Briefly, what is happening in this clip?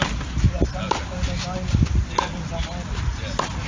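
Tennis racket hitting the ball in a fed forehand drill.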